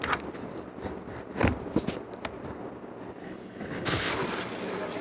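Handling noises: a sharp knock about one and a half seconds in, a lighter click just after, then about a second of rustling near the end.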